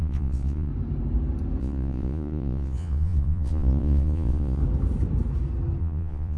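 Car driving: a steady low engine and road rumble, the engine note climbing for a couple of seconds and dropping about two and a half seconds in.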